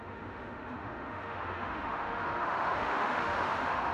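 Street traffic noise, a motor vehicle approaching and getting steadily louder over about three seconds, then holding.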